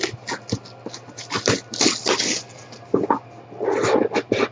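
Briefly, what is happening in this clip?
Hands opening a sealed trading-card hobby box: plastic wrap crackling and tearing, and cardboard and a foam insert scraping and tapping, in scattered short bursts over a low steady hum.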